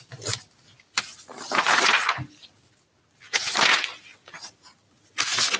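Paper rustling and shuffling close to a table microphone, in three separate bursts with a few small clicks between.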